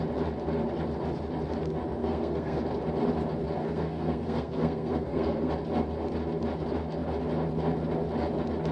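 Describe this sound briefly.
Haul rope of a six-seat detachable gondola running over a line tower's sheaves: a steady mechanical hum with several held tones and faint ticking.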